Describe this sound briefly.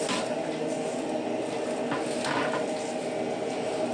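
Corded electric hair clipper with a number two guard running with a steady buzz as it shaves a toddler's head.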